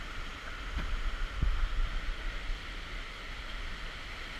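Steady rush of flowing water in a canyon stream, with two low thumps about a second and one and a half seconds in.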